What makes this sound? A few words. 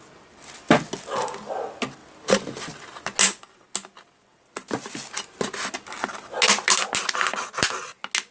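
plastic bottle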